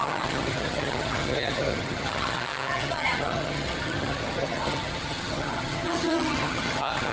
東園市場, Wanhua Dist., Taipei City - traditional market
Traditional market, traffic sound, In the alley